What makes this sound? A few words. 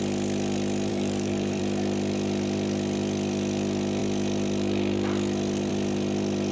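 motor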